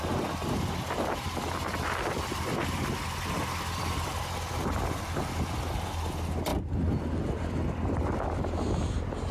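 Low steady rumble of a 2019 Corvette Z06's supercharged 6.2-litre LT4 V8 idling, with scattered light knocks. A single sharp knock comes about six and a half seconds in.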